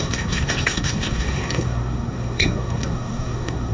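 Water and sugar sloshing in a plastic graduated cylinder shaken by hand to dissolve the sugar, a run of small liquid splashes and clicks that stops about two seconds in. A little later comes a single sharp knock as the cylinder is set down upright on the wooden table.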